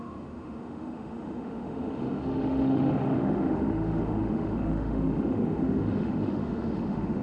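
Passenger train running past on the track. Its rumble builds about one and a half seconds in and then holds steady.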